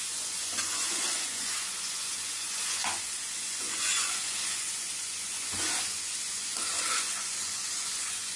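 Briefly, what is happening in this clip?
Fried cauliflower florets being stirred into sizzling onion, capsicum and sauce in a frying pan: a steady sizzle.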